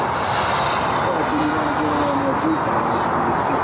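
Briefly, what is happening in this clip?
Electric ducted fan RC jet, a 90 mm Schübeler fan with an inrunner motor on a 12-cell pack, flying: a steady high-pitched fan whine over a rush of air.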